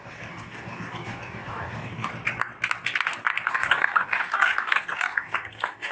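A group of people clapping, starting about two and a half seconds in and stopping at once near the end, over a low murmur of voices.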